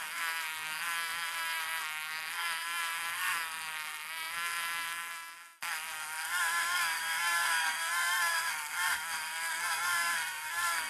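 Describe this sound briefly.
Small tracked mini excavator running as it works, a high engine note whose pitch wavers up and down with the changing load.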